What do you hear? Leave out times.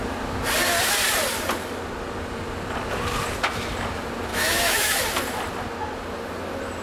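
Volvo EC210 excavator's diesel engine and hydraulics running steadily as the LogMax 7000XT harvester head processes eucalyptus.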